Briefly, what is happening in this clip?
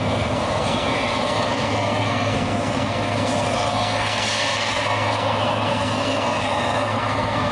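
Claas Jaguar 970 self-propelled forage harvester running under load, chopping whole-crop triticale and blowing it through its spout into a trailer, with the tractors hauling the trailers running alongside.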